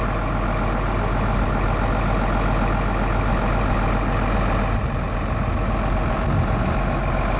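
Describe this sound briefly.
Case CX330 excavator's Isuzu six-cylinder turbo diesel engine running steadily.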